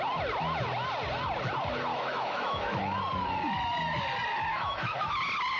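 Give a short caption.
Several police car sirens yelping at once, their rapid rise-and-fall cycles overlapping.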